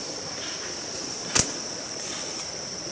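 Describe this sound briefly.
A steady, high-pitched insect chorus runs throughout.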